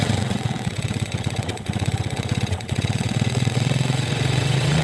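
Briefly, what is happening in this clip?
A Yamaha Vega Force fuel-injected motorcycle's single-cylinder four-stroke engine running.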